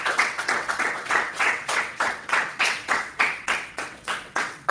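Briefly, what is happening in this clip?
Small audience applauding.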